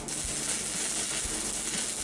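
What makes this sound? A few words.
welding arc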